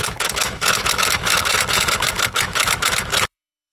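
A quick, uneven run of sharp clicks, about six or seven a second, like keys being typed, that cuts off suddenly about three and a half seconds in.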